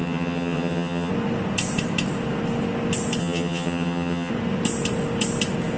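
Pulsed jewelry laser welder firing spot pulses onto a metal sample plate: about a dozen sharp ticks in small groups, starting about one and a half seconds in, over the machine's steady hum.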